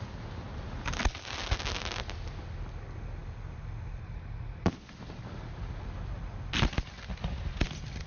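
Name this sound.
fireworks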